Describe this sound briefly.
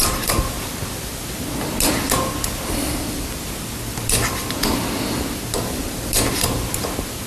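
M4 × 0.7 plug tap being turned by hand in a tapped hole in a lathe's cross slide.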